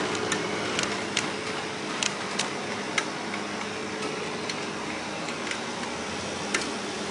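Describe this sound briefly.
HO-scale model Peter Witt tram running on its layout track: a steady motor whir with irregular sharp clicks from the wheels on the track.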